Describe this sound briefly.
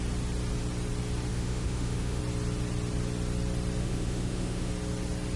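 Steady hiss with a low electrical mains hum underneath: the recording's own background noise, unchanging, with no other sound.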